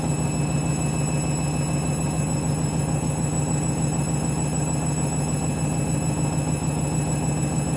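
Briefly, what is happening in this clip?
Candy Grand'O Vita front-loading washing machine on its 400 rpm final spin with a duvet load: a steady motor and drum hum.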